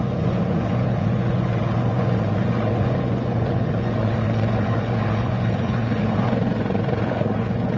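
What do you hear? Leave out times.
Helicopter running steadily close by as it comes in and settles onto a landing pad.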